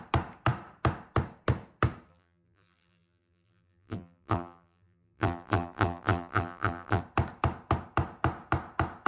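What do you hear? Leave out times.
Convex-head leatherworking hammer tapping along the glued seams of a two-layer veg-tan leather holster lying on a glass slab. The taps set the contact-cement bond.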